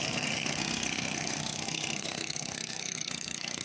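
Long-tail outboard engine on a wooden river boat running as the boat passes close by, fading steadily as it moves away.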